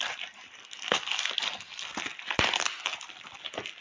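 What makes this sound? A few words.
packaging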